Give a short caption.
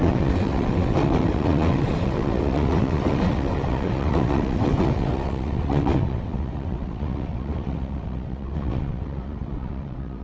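Tokyu 5050-series electric train passing through a station at speed without stopping, its wheels clattering over the rail joints.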